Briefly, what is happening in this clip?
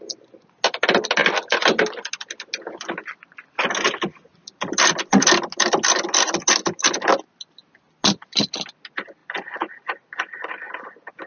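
Socket ratchet wrench clicking in quick runs, about five bursts with short pauses, as the 11 mm bolts of a car door mirror are unscrewed.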